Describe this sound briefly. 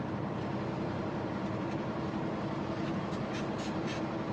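Steady engine and road noise inside the cab of a Peterbilt heavy wrecker truck driving along. Its drone drifts slowly up and down in pitch.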